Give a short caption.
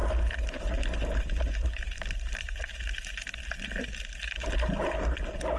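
Underwater sound of a scuba diver breathing through a regulator.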